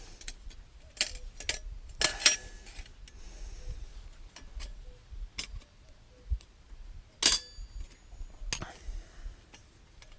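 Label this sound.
tarp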